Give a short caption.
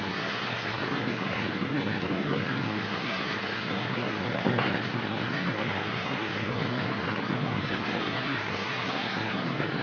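Rushing water of a waterfall in spate in a rocky gully, a loud steady wash that swells and fades.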